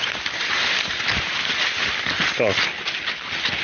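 Maize leaves and stalks rustling and crackling as they brush past while someone walks through a dense cornfield, with a brief vocal sound about two and a half seconds in.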